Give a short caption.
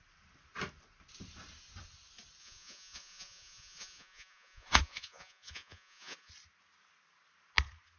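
Chopping.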